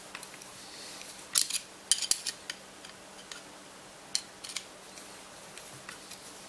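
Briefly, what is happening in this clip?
Small metal clicks and taps of a screwdriver working the little screws of a Biax scraper's tool-holder block, scattered and irregular.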